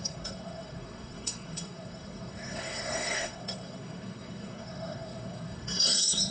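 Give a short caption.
Hand tools working on metal tractor parts.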